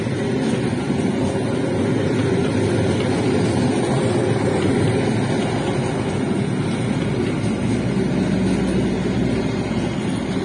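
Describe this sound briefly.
Indonesian KAI passenger train's coaches rolling past on the rails, a steady rumble of wheels on track.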